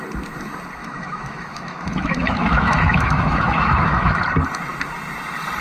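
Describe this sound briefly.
Scuba diver's regulator breathing heard underwater.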